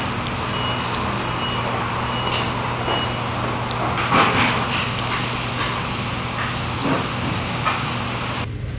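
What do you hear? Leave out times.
Steady low hum of shop background with scattered light clicks and scrapes of metal chopsticks against a stainless-steel noodle bowl as the noodles are mixed and lifted.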